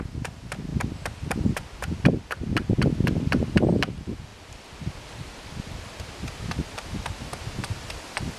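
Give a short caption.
Small carving axe chopping a wooden spoon blank on a chopping block.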